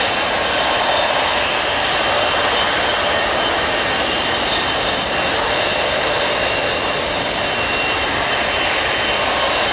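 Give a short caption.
Jetliner engines running at idle with a steady high whine, over a steady rushing hiss of de-icing fluid being sprayed from a de-icing truck's boom.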